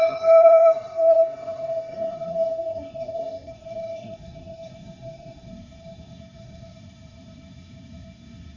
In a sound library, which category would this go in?
Sound effects > Objects / House appliances